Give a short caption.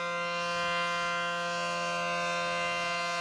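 ACA Allertor 125 electromechanical outdoor warning siren sounding its steady full-alert signal: a sustained dual tone from its 9- and 12-port rotor, rich in overtones.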